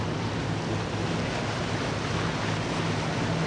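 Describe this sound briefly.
Outboard engines of a triple-outboard Boston Whaler cabin boat running at speed with a steady low drone, under the rush of its wake and waves and wind on the microphone.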